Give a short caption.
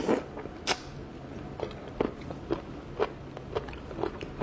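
Close-miked eating sounds: a person chewing seafood, with many irregular wet mouth clicks, smacks and soft crunches.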